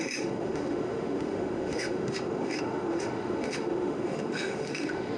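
Flour and cornmeal being mixed by hand on a ceramic plate: short crisp scrapes and rustles at an uneven pace, the loudest near the start.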